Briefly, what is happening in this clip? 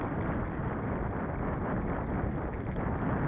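Wind rushing over the microphone of a camera on a moving mountain bike, mixed with tyre rumble on a gravel track.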